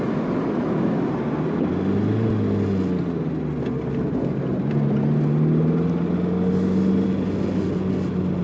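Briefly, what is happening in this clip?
Car engine and road noise heard from inside the cabin while driving. The engine's pitch rises as the car speeds up and drops back several times, over a steady low rumble.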